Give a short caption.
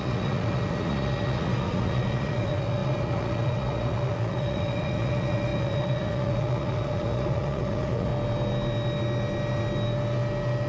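A helicopter running, a steady drone with a few constant high whines over it.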